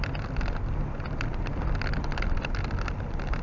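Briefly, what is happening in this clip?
A car driving on a slushy, snow-covered road: steady low rumble from the engine and tyres, with scattered small clicks and ticks.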